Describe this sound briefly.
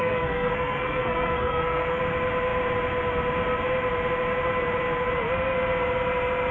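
Drone motors and propellers running at a steady throttle with an even hum.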